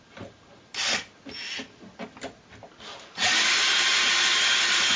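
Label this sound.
cordless screwdriver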